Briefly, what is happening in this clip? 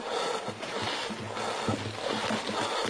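Continuous rustling and brushing noise with scattered sharp clicks and knocks at irregular intervals.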